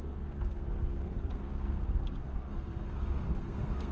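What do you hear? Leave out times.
A car engine running steadily with a constant hum, with heavy wind rumble on the microphone.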